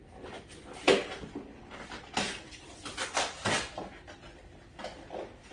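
Clatter and rustling of belongings being handled and unpacked: a run of knocks and clinks, the sharpest about half a second in and a busy cluster in the middle.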